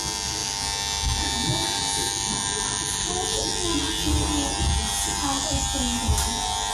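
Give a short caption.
Corded electric hair clippers buzzing steadily while trimming a beard, with a few light knocks.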